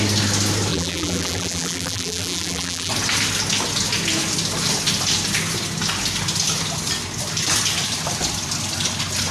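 Water splashing and pouring off a bucket as it is hauled up a deep well on a rope, dripping and splattering back into the water below.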